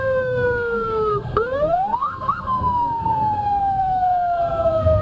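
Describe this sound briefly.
Police vehicle siren wailing.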